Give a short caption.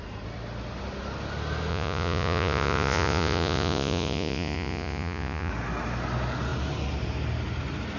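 Tractors driving past one after another, their diesel engines running with a low drone and tyres hissing on the wet road.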